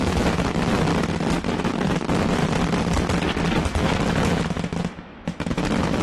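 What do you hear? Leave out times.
Aerial fireworks.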